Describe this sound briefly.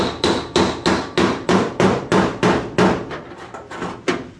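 Hammer blows on the sheet-steel body of a 1979 Ford F250, beating out a dent.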